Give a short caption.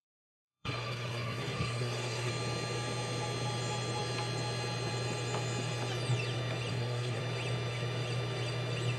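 CNC 3018 Pro laser engraver running: a steady machine hum and whine from its motors and laser module, with a few whines that rise and fall in pitch as the stepper motors move the head.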